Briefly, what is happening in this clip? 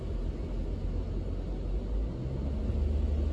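Car cabin noise while driving: a low engine and road rumble with the tyres running on a wet road.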